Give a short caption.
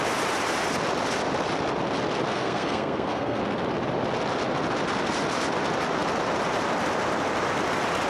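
Steady rush of wind and road noise from a moving motorcycle, blowing across the camera's microphone.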